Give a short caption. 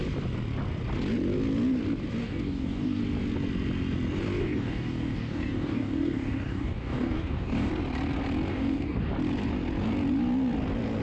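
Motocross bike engine ridden hard round a dirt track, its pitch climbing and dropping again and again as the throttle is opened and rolled off. A constant low rumble of wind on the microphone runs underneath.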